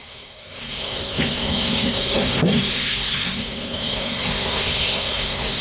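A steady hiss with a few sharp knocks, the loudest about two and a half seconds in.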